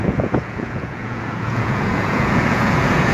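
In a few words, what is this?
car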